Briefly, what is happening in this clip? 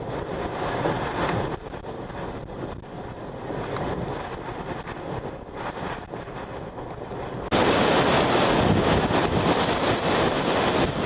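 Hurricane-force wind and driving rain buffeting the microphone as a dense, steady rush.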